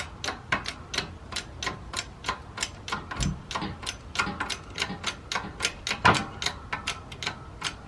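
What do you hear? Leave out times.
Harbor Freight 20-ton hydraulic shop press being pumped by its hand lever while it presses a bearing out of a jackshaft.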